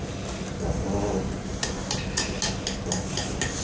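A hand tapping the base of an upturned ceramic bowl to knock canned tuna out onto a tart: a series of light, quick taps starting about halfway through, roughly four or five a second.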